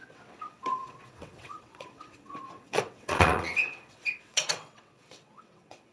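Someone whistling a short tune of quick notes with small slides between them, followed about halfway through by a few sharp knocks and a brief clatter of things being handled in a small room.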